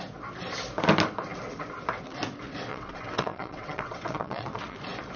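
A stack of paper cash envelopes being handled and shuffled on a desk: irregular rustling with light clicks and taps, the loudest knock about a second in.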